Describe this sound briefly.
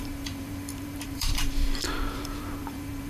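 Computer keyboard keystrokes as a dimension value is typed into CAD software.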